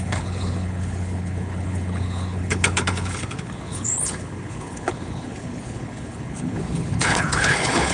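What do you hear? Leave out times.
A motorcycle lift raising a sportbike.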